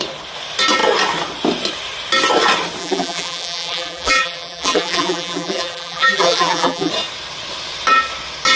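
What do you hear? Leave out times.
Meat frying in a metal cooking pot for bhuna gosht, stirred and scraped with a long spoon.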